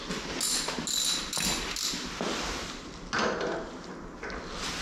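Socket ratchet wrench clicking in short bursts as it turns a bolt on a bandsaw vise's movable jaw, about four strokes in the first two seconds and another a little after three seconds.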